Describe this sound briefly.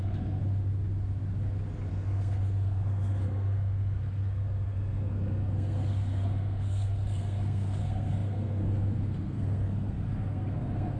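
Diesel locomotive running steadily, heard from inside the cab: a loud, even low hum.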